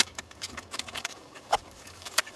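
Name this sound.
bamboo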